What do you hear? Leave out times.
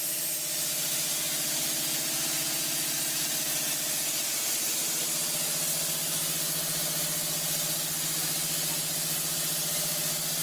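Plasma cutting torch on a CNC pipe cutting machine, hissing steadily as it cuts through a large-diameter steel pipe.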